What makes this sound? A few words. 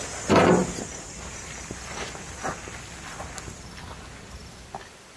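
gunshot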